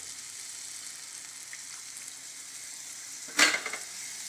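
Coconut paste being poured into a non-stick pan of frying masala, which sizzles steadily. A single sudden loud knock sounds about three and a half seconds in.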